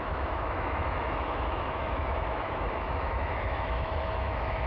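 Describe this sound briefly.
Jet aircraft engines: a fainter, steady whine.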